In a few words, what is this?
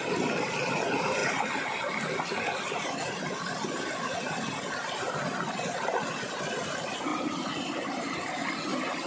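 waterfall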